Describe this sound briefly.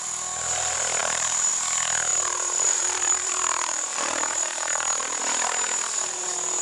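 Electric Align T-Rex 500 RC helicopter with a single counterweighted main rotor blade, flying aerobatics. The motor and rotor whine sweeps up and down in pitch as it manoeuvres, over a steady high-pitched whine.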